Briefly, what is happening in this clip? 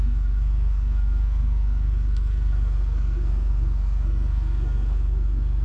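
The 1997 Porsche 911's air-cooled 3.6-litre flat-six is idling steadily, still warming up after a cold start.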